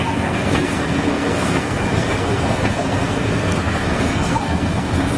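Heritage passenger carriages of a steam-hauled train rolling past, a steady rumble of wheels on rail.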